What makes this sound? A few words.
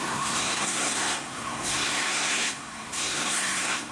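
polishing wheel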